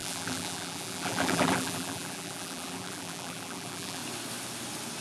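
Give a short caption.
Food sizzling in a hot cast-iron pan, with a few short clicks of chopsticks against the pan.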